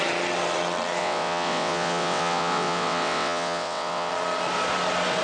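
Ford F-250 pickup's engine held at high, fairly steady revs while its wheels spin in mud, doing donuts.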